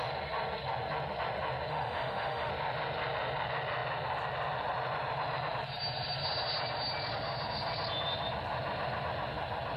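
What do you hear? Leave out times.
HO-scale Broadway Limited Imports Y6 steam locomotive's Paragon3 sound running steadily as the model moves, with a deep rumble that the Rolling Thunder system sends to a subwoofer under the layout.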